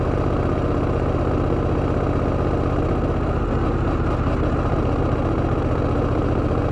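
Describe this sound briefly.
Honda Rebel 1100's parallel-twin engine running steadily.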